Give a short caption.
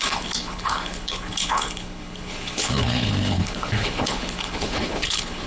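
A Doberman and a Belgian Malinois play-fighting: low growling with sharp clicking snaps and scuffling.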